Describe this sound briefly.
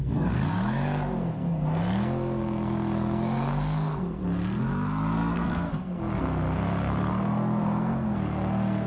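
Vehicle engine running steadily.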